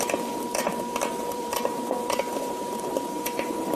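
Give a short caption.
Small screwdriver turning screws into a resin vat's metal frame: faint, irregular clicks and ticks as the tip seats and the screws thread in.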